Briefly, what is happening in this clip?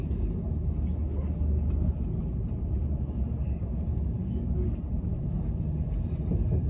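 Steady low rumble of a passenger train heard from inside the carriage as it runs along the track.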